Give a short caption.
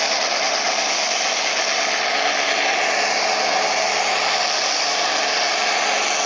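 A modified farm tractor's diesel engine running flat out under full load as it drags a weight-transfer pulling sled. It makes a loud, steady, high-revving sound throughout.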